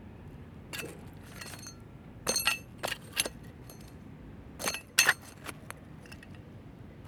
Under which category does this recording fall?
Sound effects > Other